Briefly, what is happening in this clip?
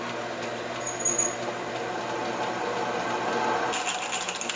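Drill press motor running steadily while drilling a hole into a small steel hub.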